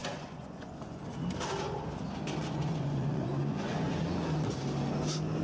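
Street noise with a car engine running close by, its steady hum coming in about halfway and growing louder. A few short knocks sound over it.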